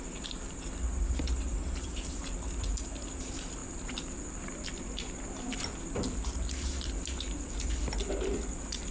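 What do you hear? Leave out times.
Two people chewing and biting fast on deep-fried luchi with egg curry, eaten by hand, with many small irregular wet mouth clicks. A steady high-pitched whine runs underneath.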